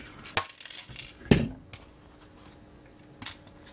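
Black plastic ZX Spectrum case and circuit board handled on a silicone mat as the board is lifted out and the case set aside: a few sharp clicks and knocks with light scraping, the loudest about one and a half seconds in.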